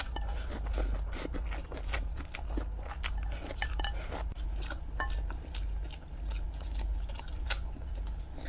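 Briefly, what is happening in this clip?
Close-miked eating sounds: a person chewing mouthfuls of steamed rice with many short wet smacks and clicks, over a low steady hum.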